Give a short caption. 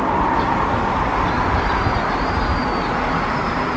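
Steady distant rumble of outdoor city ambience, swelling and fading slowly.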